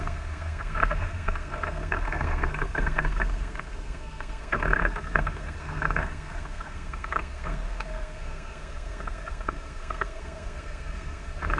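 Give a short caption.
Wind rushing over the camera microphone on a hang glider in flight: a steady low rumble with frequent short rattles and flutters from the sail and frame.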